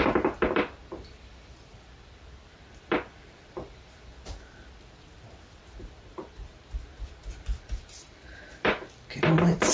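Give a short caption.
Wet wool lock scrubbed against a bar of soap in a small dish.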